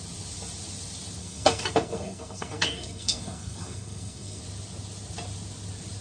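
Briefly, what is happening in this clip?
Food sizzling in hot oil in a frying pan as it is sautéed and stirred with a wooden spatula.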